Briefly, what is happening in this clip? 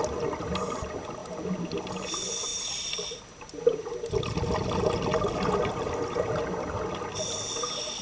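Scuba regulator breathing underwater: a short hiss of inhalation through the demand valve.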